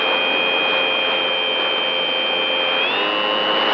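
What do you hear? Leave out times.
Onboard sound of a radio-controlled model Spitfire in flight: a steady high motor whine with a rush of air.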